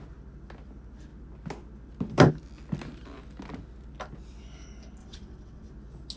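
Movement and handling noises in a small room as a man comes in and sets a paper folder down on a table: scattered light knocks and clicks, one loud thump about two and a half seconds in, and a brief rustle of paper.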